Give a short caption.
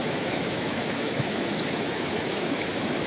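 Shallow rocky stream flowing.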